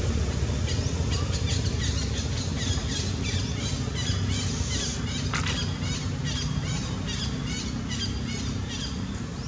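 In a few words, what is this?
vehicle engine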